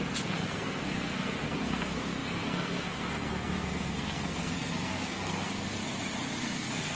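A vehicle's engine hums steadily while driving, along with road noise.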